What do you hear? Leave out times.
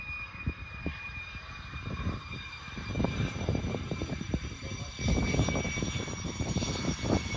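A USAF Thunderbirds F-16 Fighting Falcon's single jet engine whining and rumbling as the jet rolls out on the runway after landing.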